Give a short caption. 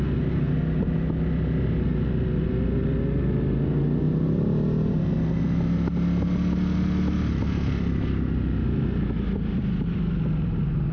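Motorcycle engine running under way at a steady loudness, its pitch rising and falling several times with the throttle.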